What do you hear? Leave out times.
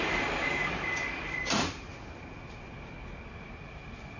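Moskva-2020 metro train's sliding doors closing.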